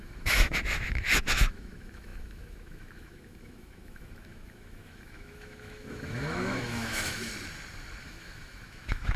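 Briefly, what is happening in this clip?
Jet skis running on open water.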